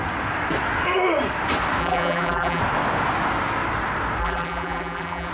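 Trainer-shod feet landing on brick wall tops, two sharp slaps about a half and one and a half seconds in, with a short cry between them over a steady traffic hum.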